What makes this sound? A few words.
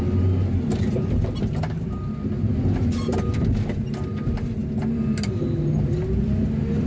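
wheel loader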